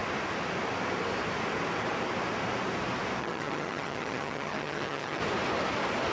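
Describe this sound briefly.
Waterfall running high after heavy rains, its falling water making a loud, steady rush.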